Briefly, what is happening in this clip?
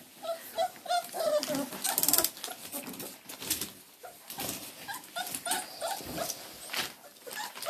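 Young beagle puppies whimpering, many short whining calls one after another.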